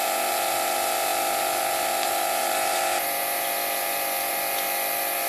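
Steady electrical buzzing hum, like a small motor running. It shifts slightly in pitch and drops a little in level about three seconds in, and a short knock comes near the end.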